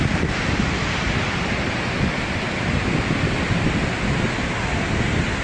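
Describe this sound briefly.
Steady rushing noise of a large waterfall, Athirappilly Falls, with wind gusting against the microphone at times.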